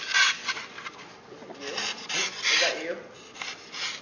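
Hand knife shaving and scraping a foam fish body, carving it down to shape: runs of quick rasping strokes, loudest at the start and again two to three seconds in.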